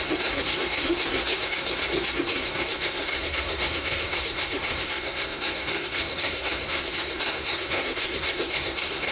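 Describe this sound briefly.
Breath of fire.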